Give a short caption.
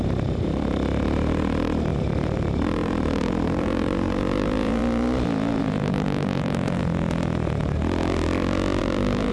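KTM 450 supermoto's single-cylinder four-stroke engine, heard from the rider's helmet camera and very loud, its pitch rising and falling again and again as it is revved hard, shifted and backed off under racing load.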